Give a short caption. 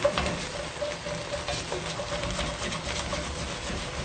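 Wooden spoon stirring and scraping sliced onions in an enamelled cast-iron pot while they sizzle, a splash of water lifting the browned bits off the bottom of the dry-roasted onions. Irregular scrapes and taps of the spoon against the pot.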